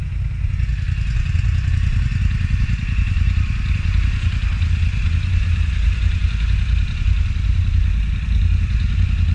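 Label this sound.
ATV engine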